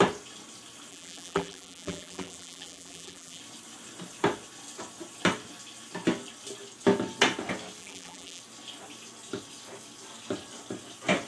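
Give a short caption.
Kitchen tap running steadily into a stainless steel sink while dishes are washed by hand, with frequent sharp clanks of a metal pot and dishes knocking against the sink, some leaving a brief metallic ring.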